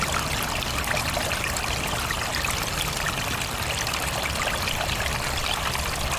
Warren Landing Rd, Garrison, NY, USA - Small Stream of Water
Recording of a small stream of water next to the Constitution Marsh Audubon Center.
29 February, ~16:00